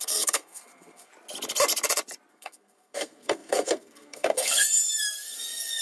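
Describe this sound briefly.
Short bursts of a cordless drill driving screws into plywood.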